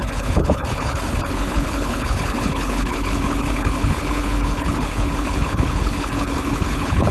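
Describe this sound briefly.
1996 service truck's engine idling while its hydraulic crane is worked to lower and stow the boom: a steady drone with a held hum that comes and goes, and several louder rushes of noise.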